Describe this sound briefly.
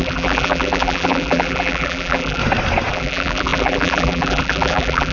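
Hardtail mountain bike ridden down a dirt trail: steady tyre noise on dirt and gravel, with many small rattles and clicks from the bike, and wind rushing on the microphone.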